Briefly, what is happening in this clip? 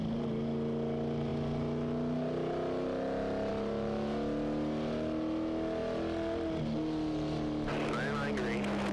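Race car engine heard from inside the cockpit while lapping an oval. Its pitch falls and climbs again several times as the driver lifts for the turns and gets back on the throttle down the straights.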